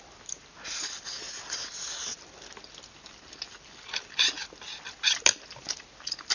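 People slurping up Chapagetti instant noodles and chewing with open, wet mouth sounds. A long airy slurp comes about half a second in, and a quick run of smacks and clicks follows in the second half.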